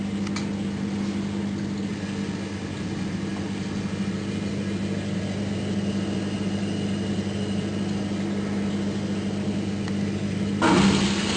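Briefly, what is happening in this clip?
Candy GO4 1274 LH washing machine draining, its drain pump humming steadily.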